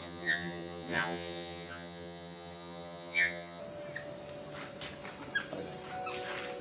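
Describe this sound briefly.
Young macaque whimpering in distress while being massaged.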